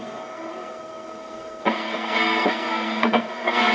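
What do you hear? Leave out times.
A Sony TR-6080 six-transistor AM transistor radio being tuned across the band through its small speaker: hiss and static between stations, crossed by steady whistling tones. The noise changes abruptly several times as the dial moves.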